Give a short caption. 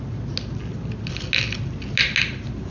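A few sharp clicks and taps from handling a water test strip at a glass mason jar with a gloved hand: one light tick.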